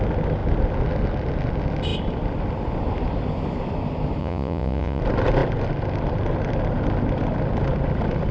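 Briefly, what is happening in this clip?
Riding noise from a motorcycle in city traffic: a steady rumble of engine and wind on the microphone, with other vehicles passing.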